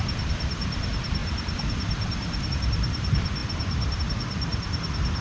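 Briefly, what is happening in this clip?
Steady outdoor ambience: a constant hiss with a low rumble under it, and an insect trilling at a high, even pulse.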